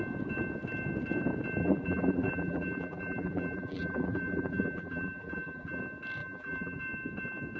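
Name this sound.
train horn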